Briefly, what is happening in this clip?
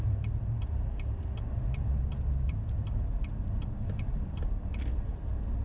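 Steady low rumble of a car's engine and tyres heard from inside the cabin while driving slowly on a snow-covered street.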